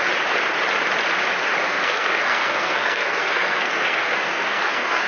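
Large indoor audience applauding, a dense steady clapping that holds at an even level.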